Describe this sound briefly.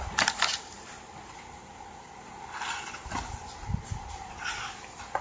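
Plastic blister pack on a cardboard card being handled and set on a table.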